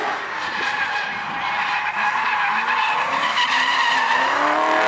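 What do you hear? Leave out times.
A drift car's engine revving hard and rising and falling in pitch while its rear tyres squeal and skid in a sustained slide.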